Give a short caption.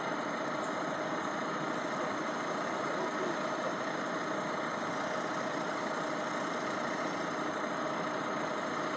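Vehicle engine idling steadily while stationary.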